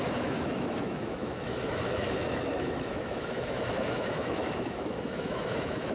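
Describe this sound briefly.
Amtrak Superliner bilevel passenger cars and autorack cars rolling past close by. Their steel wheels run with a steady loud rumble and a rhythmic clickety-clack as each set of wheels crosses the rail joints.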